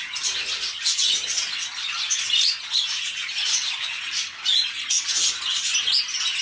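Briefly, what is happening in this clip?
Budgerigars in breeding condition warbling and chattering nonstop: a dense, unbroken stream of chirps, clicks and short squeaky notes.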